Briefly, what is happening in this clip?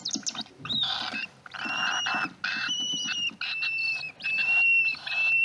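Cockatiel chicks in the nest box giving raspy, repeated begging calls, with squeaky notes laid over them.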